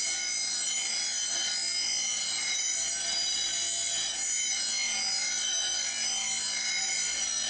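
Delta bench grinder's wheel grinding the cutting edge of a steel commercial mower blade, sharpening it. A loud, steady, high-pitched grinding that wavers slightly in pitch as the blade is worked against the wheel.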